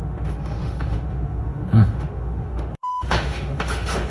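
Steady low room hum with a few soft knocks and handling noises. About three seconds in the sound drops out for a moment with a short beep, as at an edit, and clattering handling noise follows.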